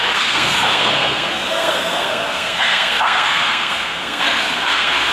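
Ice hockey skates scraping and carving on rink ice, a steady hiss that surges and drops a few times.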